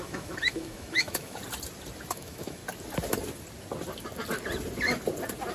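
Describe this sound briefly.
Young ducks calling with short high peeps in scattered bursts.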